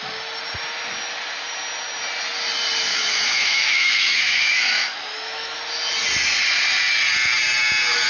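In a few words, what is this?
angle grinder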